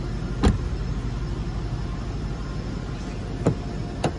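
Sharp clicks and knocks from handling a 2021 Range Rover's door: one loud one about half a second in and two more near the end, over a steady low rumble.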